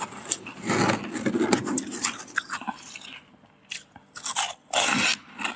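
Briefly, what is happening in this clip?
Thick freezer frost being scraped and crushed by hand: a dense crunching and crackling of soft ice.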